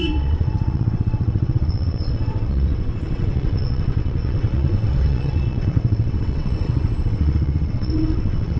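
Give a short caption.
Slow, dense city traffic of scooters, motorcycles and cars heard from a moving two-wheeler, with a steady low engine-and-road rumble.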